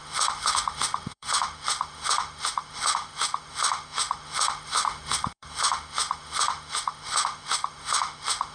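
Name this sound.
clicks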